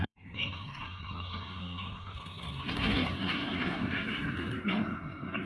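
Tractor diesel engine running as the tractor drives across a field, with a steady low hum and a rough noisy hiss; the sound breaks off for a moment about half a second in and resumes.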